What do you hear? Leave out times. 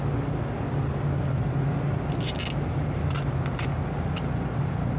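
A steady low hum of a running vehicle engine.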